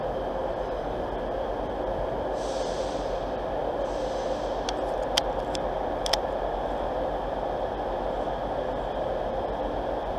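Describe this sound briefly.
Diesel multiple-unit train running steadily at a station platform, a constant engine hum and rumble.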